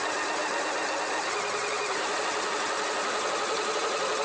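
LEGO Technic electric motors and plastic gear train of an RC tracked vehicle running steadily, heard from a camera mounted on the vehicle; a steady whine comes in about one and a half seconds in.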